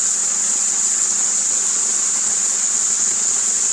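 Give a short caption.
Toyota MR2 Spyder's 1.8-litre four-cylinder engine accelerating, heard from inside the cabin.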